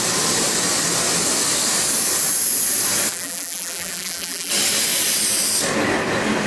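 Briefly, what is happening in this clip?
Indian Railways passenger coaches rolling past along a platform, with a loud steady hiss over the rumble of the wheels.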